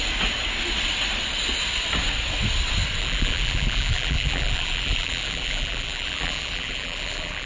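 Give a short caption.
Steam locomotive pulling away.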